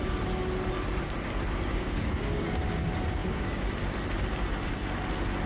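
Wood River's shallow current rushing over a rocky bed, a steady rushing noise. About two and a half seconds in, a small bird gives a quick run of about four high chirps.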